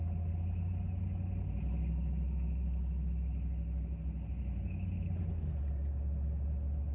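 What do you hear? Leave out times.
1977 Ford Bronco's engine and exhaust heard from inside the cab while driving, a low drone that steps up and down in pitch several times as the truck speeds up and eases off.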